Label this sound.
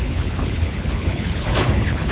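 freight train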